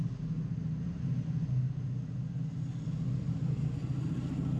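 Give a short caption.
Chiltern Railways Class 68 diesel locomotive 68009, a Caterpillar V16, pushing its train of coaches through the station: a loud, steady low engine drone with the rumble of the passing coaches.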